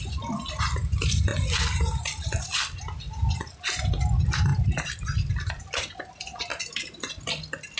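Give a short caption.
Wind buffeting a handheld microphone in uneven low rumbling gusts, with many small scattered clicks and light rattles.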